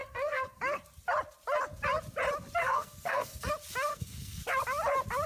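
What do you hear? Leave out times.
Beagle hound baying on a rabbit's trail.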